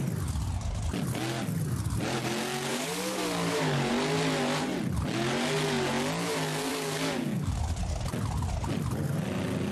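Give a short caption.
Monster truck's supercharged V8 engine revving hard. Its pitch climbs and drops again and again as the throttle is worked.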